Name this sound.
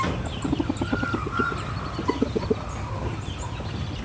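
rooster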